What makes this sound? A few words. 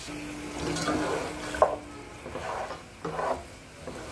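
stirring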